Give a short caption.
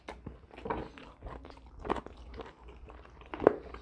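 Close-miked eating of roast chicken by hand: chewing and biting, with many short, irregular crunches.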